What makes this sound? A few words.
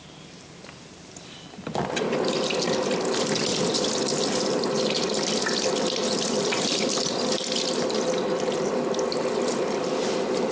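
water tap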